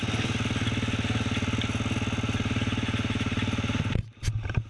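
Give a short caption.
KTM enduro motorcycle with an FMF exhaust running under way on the trail.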